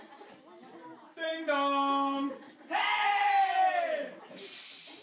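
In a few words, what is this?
voice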